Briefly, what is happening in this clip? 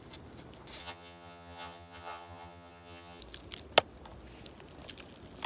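Scattered small plastic clicks and taps of a Bushnell trail camera's case being opened and its buttons pressed.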